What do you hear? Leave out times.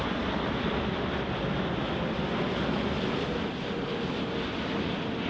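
British Airways Boeing 787 Dreamliner's Rolls-Royce Trent 1000 engines on approach with gear down as the jet passes overhead.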